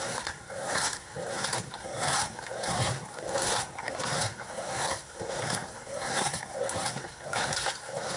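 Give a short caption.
Brastemp Ative 11 kg top-load washing machine in its wash agitation.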